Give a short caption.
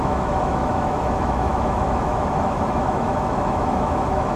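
Steady flight-deck noise of an Embraer 175 airliner descending on approach: the rush of air over the cockpit and the hum of its turbofan engines, with a steady high tone running through it.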